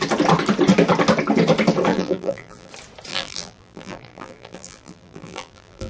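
Glass bottle of oil-and-vinegar salad dressing shaken hard, the liquid sloshing in quick strokes for about two and a half seconds. After that come only a few faint handling sounds.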